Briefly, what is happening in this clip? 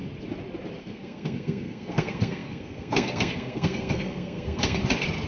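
ŁKA electric multiple unit passing close by.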